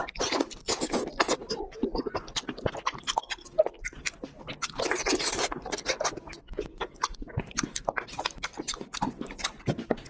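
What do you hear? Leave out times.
A person chewing and lip-smacking tender pork knuckle skin and meat, a dense, continuous run of small smacks and clicks.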